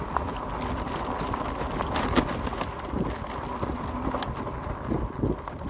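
Fat-tire electric bike rolling over loose gravel and sand: tyre crunch and rumble with many irregular rattling clicks, the jangle of an empty handlebar phone mount shaking on the rough track.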